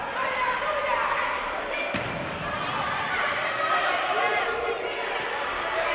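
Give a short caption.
Futsal game sounds echoing in a sports hall: players' voices calling out across the court.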